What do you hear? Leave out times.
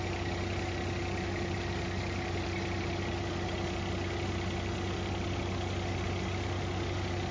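Massey Ferguson 240 tractor's three-cylinder diesel running steadily while driving a wheat thresher through its PTO shaft.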